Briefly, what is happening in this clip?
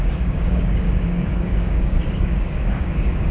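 Car driving at highway speed, heard from inside the cabin: a steady low rumble of engine, tyres and wind.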